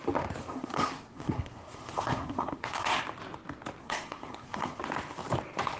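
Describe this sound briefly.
Origami paper being folded and creased by hand, with irregular crinkling and sharp paper crackles.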